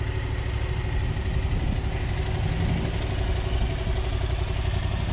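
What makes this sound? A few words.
motorcycle engine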